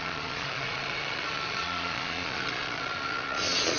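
A steady low hum with a faint high tone runs underneath throughout. About three and a half seconds in comes a short slurp as khanom jeen rice noodles are sucked into the mouth.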